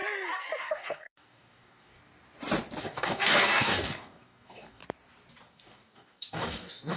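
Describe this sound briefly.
People laughing in two stretches, the later one a quick run of pulses, with a loud harsh burst of noise between them.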